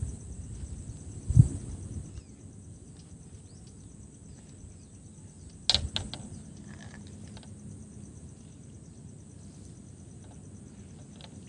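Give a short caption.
Steady high-pitched drone of crickets.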